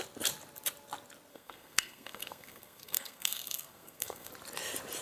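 Eating sounds of teeth biting and gnawing meat and gristle off a grilled goat's foot: irregular sharp crunches and clicks, the loudest right at the start and about two seconds in.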